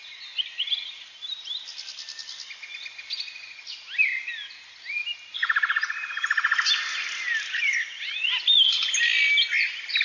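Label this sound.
birds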